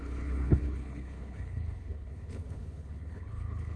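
Single-cylinder Bajaj Pulsar 200 motorcycle engine running steadily at low road speed. There is one sharp thump about three-quarters of a second in, and the engine note changes about one and a half seconds in.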